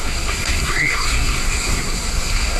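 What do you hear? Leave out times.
Forest ambience.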